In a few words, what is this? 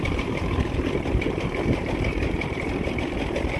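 outboard motor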